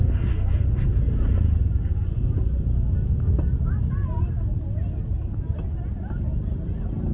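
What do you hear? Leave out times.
Busy open-air market ambience: a steady low rumble of motorbike engines, with people talking in the background.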